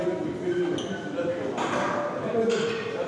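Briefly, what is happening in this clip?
Men's voices talking indistinctly in a gym.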